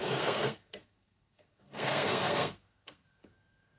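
Model train locomotive motors whirring in two short bursts of under a second each, with a small click after each burst. The double-headed locomotives are straining to pull a train of coaches and seem not strong enough for the load.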